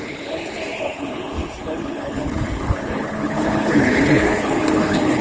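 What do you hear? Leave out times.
A long column of bicycles approaching, the hum of their tyres on asphalt growing steadily louder, with riders chatting faintly among themselves.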